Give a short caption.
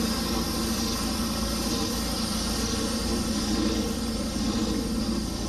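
An engine running steadily at one constant speed, with no change in pitch.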